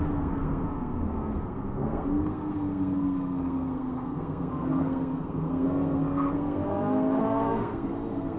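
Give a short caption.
Scion FR-S's 2.0-litre flat-four boxer engine heard from inside the cabin. It slows under braking from high speed.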